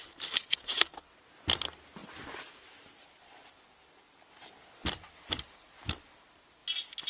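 Scattered clicks and knocks of metal tools on the Triumph Herald 13/60 engine as the crankshaft end float is checked, with a brief rasping noise near the end.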